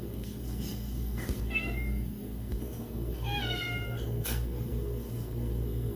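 A kitten meowing twice, each a high-pitched call that falls in pitch, the second longer; a sharp click follows shortly after the second meow.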